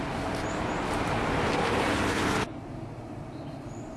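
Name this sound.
bus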